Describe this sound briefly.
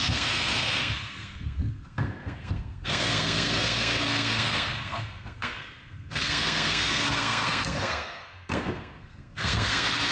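Wooden blocks and an aluminium transfer case housing knocked and set down on a workbench.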